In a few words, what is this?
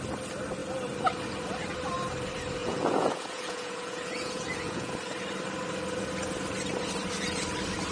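engine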